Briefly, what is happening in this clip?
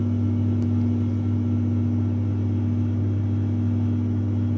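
A steady, even hum from a kitchen appliance motor, with scattered clicks and rustles of handling.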